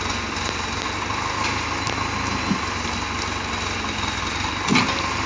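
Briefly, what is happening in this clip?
Farm tractor's diesel engine running steadily while it powers the hydraulic log crane on its forestry trailer, unloading long pine logs. A few sharp knocks of logs striking the pile.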